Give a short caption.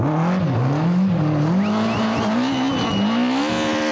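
BMW E30 M3 Group A rally cars' S14 2.3-litre four-cylinder engines at full throttle, the revs rising and falling sharply again and again through gear changes and lifts as each car passes. Some tyre squeal and skidding mixes in.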